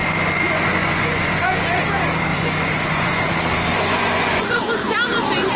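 A vehicle engine running steadily with a low hum, under faint distant voices. About four and a half seconds in, the sound cuts abruptly to several people chattering at once.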